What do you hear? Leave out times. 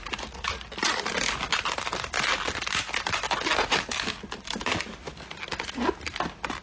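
Inflated latex modelling balloons rubbing and crackling under the hands as they are twisted into bubble segments.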